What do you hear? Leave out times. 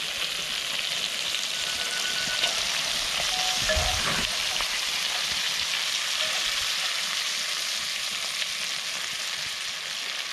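Coconut milk poured into a hot cast-iron skillet of crayfish frying in oil over an open fire, sizzling hard.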